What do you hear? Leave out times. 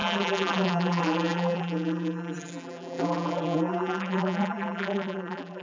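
Rally car engine passing at speed.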